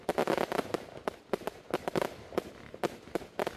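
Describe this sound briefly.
Fireworks display: a rapid barrage of aerial shells launching and bursting, many sharp bangs in quick succession.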